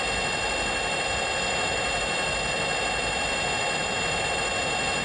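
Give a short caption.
Leaf 60V 2000W brushless rear hub motor spinning its 20-inch wheel unloaded at a steady high speed, giving a high whine of several tones.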